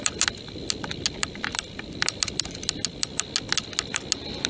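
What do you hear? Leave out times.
Mountain bike jolting down a rough dirt singletrack.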